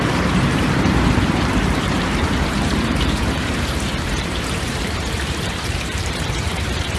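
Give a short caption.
Shallow brook running over a low step in its bed, a steady trickling and splashing of water.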